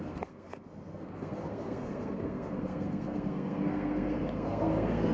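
A motor vehicle running on the road, its noise growing louder over a few seconds.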